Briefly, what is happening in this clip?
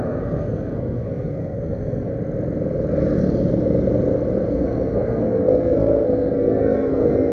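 Small motorcycle riding along, its engine running under a steady rumble of road and wind noise.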